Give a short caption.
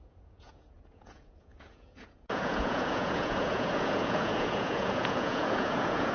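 A few faint scattered clicks and taps.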